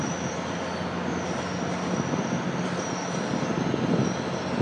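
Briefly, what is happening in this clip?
Amtrak Acela electric trainset pulling out of the station.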